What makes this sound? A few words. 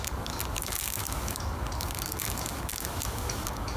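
fabric rustling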